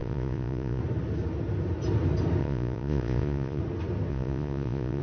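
Steady low running rumble of a regional train under way, heard from inside the driver's cab, with a few faint clicks about two and three seconds in.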